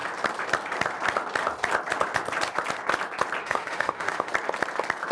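An audience applauding: many people clapping together, a dense, steady clatter of claps.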